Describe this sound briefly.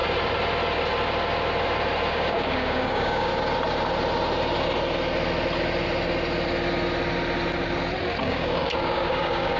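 Truck engine running steadily to drive the hydraulics of a truck-mounted knuckle-boom crane at work.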